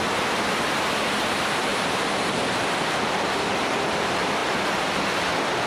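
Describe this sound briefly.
Steady rush of wind over the microphone of a moving motorcycle, with the engine's note faintly underneath, drifting slightly up and down in pitch.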